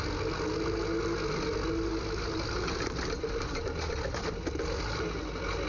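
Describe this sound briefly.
Zetor 4011 tractor's four-cylinder diesel engine running under load, heard close up from the tractor itself.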